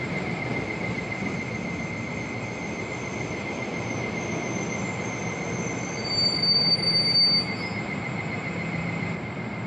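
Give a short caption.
NJ Transit bi-level commuter coaches rolling into the platform and braking for a station stop, with a steady rumble of wheels on rail.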